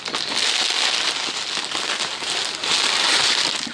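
Crinkling and rustling of a gift bag and the clear plastic wrapping of a package being handled and pulled out, with two louder stretches of crackling.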